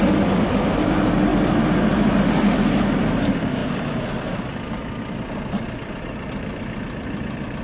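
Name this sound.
backhoe loader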